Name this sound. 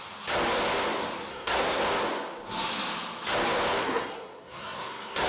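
pistol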